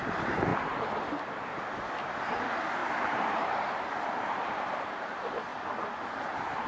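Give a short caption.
Steady stream of cars and trucks passing close by on a busy multi-lane bridge roadway.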